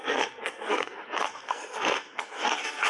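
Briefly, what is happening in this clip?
Close-miked chewing of refrozen ice chunks: loud, grainy crunching in quick, irregular bursts with short breaks between bites.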